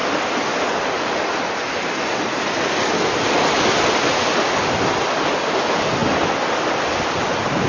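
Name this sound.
wind and surf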